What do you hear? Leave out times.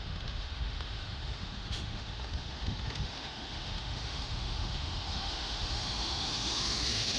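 Steady rain with traffic passing on a wet road.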